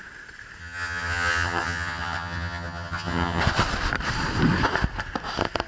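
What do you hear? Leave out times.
Skis sliding and scraping over packed snow on a downhill run, with wind rumbling on the microphone.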